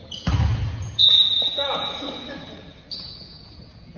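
A basketball bouncing on a hardwood gym floor, with a deep thud about half a second in. About a second in comes a sharp, loud sound followed by a high shrill tone that lasts about two seconds and fades, and there are shouting voices, all echoing in the large hall.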